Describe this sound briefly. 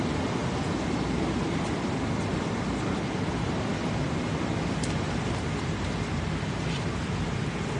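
Steady rushing noise inside an airliner cabin.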